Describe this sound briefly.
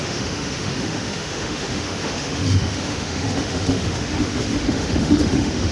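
Heavy rain falling steadily on paving, puddles and trees, with thunder rolling in long low rumbles.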